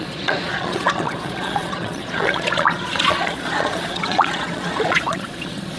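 Wooden spoon stirring a large aluminium pot of milk: quiet sloshing with scattered small liquid plops and clicks.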